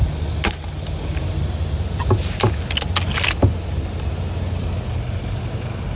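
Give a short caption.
Air rifle firing.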